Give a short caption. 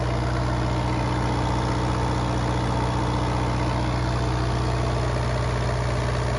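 Kubota diesel engine of a 15 kW generator set running steadily at constant speed under test.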